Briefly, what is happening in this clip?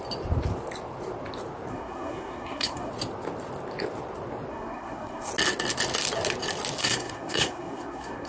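Knife and fork cutting through flaky, crisp laminated pastry on a plate.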